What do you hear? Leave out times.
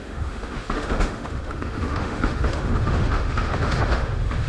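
Mountain bike riding down a loose dirt trail: a steady rushing rumble of wind and tyres on loose ground, with rattling from the bike.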